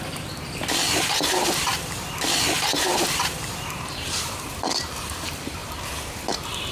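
A perforated metal ladle scraping and clinking against an iron wok as green banana pieces are stirred in hot oil. There are two stretches of scraping, then a couple of sharp single clinks near the end.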